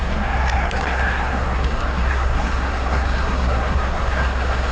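Narrowboat engine ticking over with a steady low hum as the boat sits in the lock. A couple of faint high chirps come about a second in.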